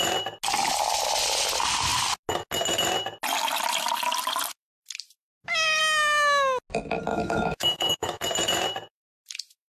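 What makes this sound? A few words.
cat, pouring drink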